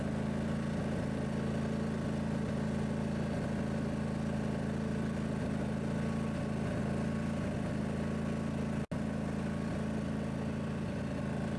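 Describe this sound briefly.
Briggs & Stratton Intek OHV twin-cylinder engine of a riding mower running steadily at constant speed as the mower is driven along.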